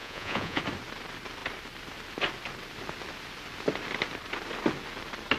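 Steady hiss of an early-1930s sound-film track with irregular clicks and crackles scattered through it.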